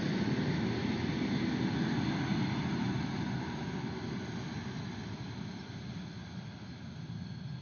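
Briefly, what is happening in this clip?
Electric commuter train passing close and going away.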